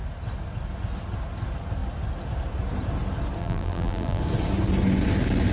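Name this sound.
freight train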